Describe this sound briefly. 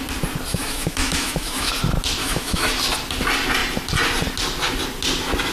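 Chalk writing on a blackboard: soft, irregular taps and short scratchy strokes as the letters are written.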